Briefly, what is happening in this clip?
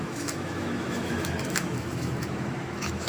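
Plastic courier mailer and packing tape being torn and crumpled open by hand: steady crinkling and rustling with scattered sharp crackles.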